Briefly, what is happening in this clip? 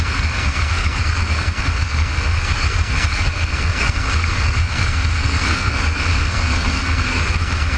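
Motorcycle cruising at steady highway speed: a constant drone of engine and road noise with wind rushing past the camera, unchanging throughout.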